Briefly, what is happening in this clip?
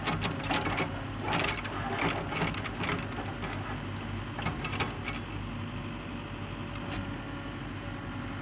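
Mahindra EarthMaster VX backhoe loader's diesel engine running steadily while the backhoe digs, its pitch dipping briefly now and then.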